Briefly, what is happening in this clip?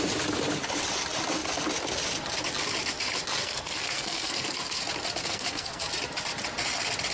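Concrete being pumped through a concrete pump's rubber delivery hose into ICF foam wall forms: a steady mechanical running noise.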